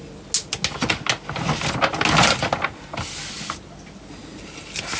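Plastic cover film on a sticky diamond painting canvas being lifted and peeled back by hand: a run of sharp crinkles and crackles for about two seconds, then a short rustle a little after three seconds in, and more rustling near the end.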